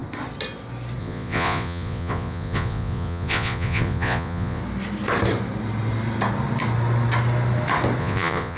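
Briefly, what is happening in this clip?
Chef's knife chopping bell peppers on a plastic cutting board: irregular sharp knocks of the blade against the board, a few of them much louder.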